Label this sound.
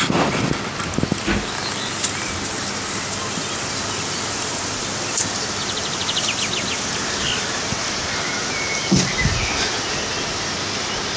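outdoor ambience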